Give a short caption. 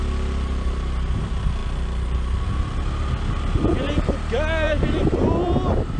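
Motor scooter engine speeding up under way.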